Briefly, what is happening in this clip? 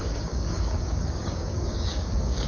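A chorus of insects calling steadily, high-pitched and pulsing evenly, over a faint low rumble.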